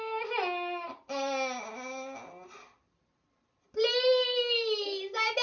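Girls' voices wailing in long, drawn-out mock cries, the pitch sagging as each cry goes on. The cries break off for about a second in the middle, then start again with another long wail.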